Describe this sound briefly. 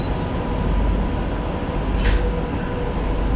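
Metro train car's interior noise as the train runs: a steady low rumble from the wheels and track.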